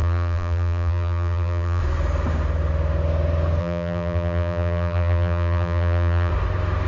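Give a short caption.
Stock exhaust of a 2021 Subaru WRX STI's turbocharged 2.5-litre flat-four, heard right at the quad tailpipes while driving: a steady deep rumble.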